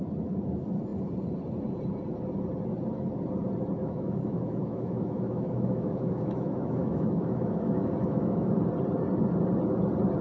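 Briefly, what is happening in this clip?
Dump truck's diesel engine and cab.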